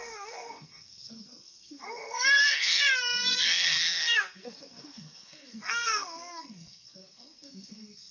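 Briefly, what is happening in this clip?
A baby girl vocalising in high-pitched, crying babble.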